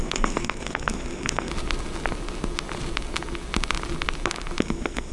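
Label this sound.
crackle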